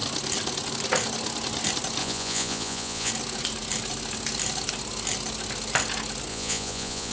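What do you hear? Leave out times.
Small model engines and mechanisms running together: a steady mechanical hum overlaid with many quick clicks and rattles.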